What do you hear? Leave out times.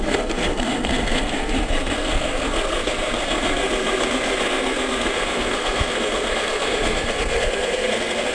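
Extol 500 W jigsaw, mounted upside down under a table as a scroll saw, running steadily with its blade reciprocating.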